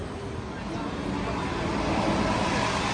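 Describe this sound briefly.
2019 New Flyer XD40 diesel city bus pulling away and driving past.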